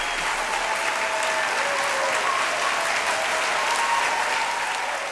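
Large auditorium audience applauding steadily, then fading out near the end.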